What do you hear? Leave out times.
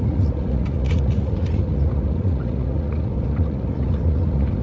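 Steady low hum of a car idling, heard from inside the cabin, with a few faint clicks of chewing and handling food.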